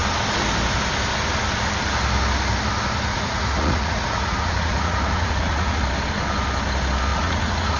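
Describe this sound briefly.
Front-discharge concrete mixer truck running with its engine rumbling steadily, and its backup alarm beeping in runs that stop and start.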